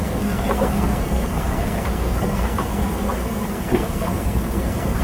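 Steady low wind and water noise around a small fishing boat on open water, with a faint steady hum and a few faint light ticks.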